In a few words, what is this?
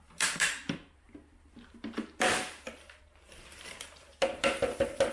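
tap water, vacuum parts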